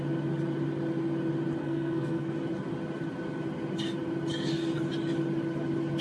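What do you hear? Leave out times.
Steady droning hum inside an airliner cabin, heard from a window seat over the wing.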